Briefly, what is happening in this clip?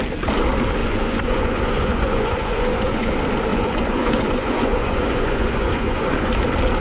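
Wind buffeting the microphone of a helmet-mounted action camera, mixed with mountain bike tyres rolling over a dirt trail: a steady rush that grows louder through the ride.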